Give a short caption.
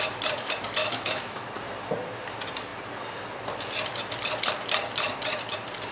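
Wire whisk beating thin cassava cake batter in a glass bowl.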